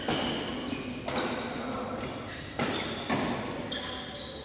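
Badminton rackets striking a shuttlecock during a doubles rally: about four sharp hits, spaced unevenly, with the loudest near the start and in the second half.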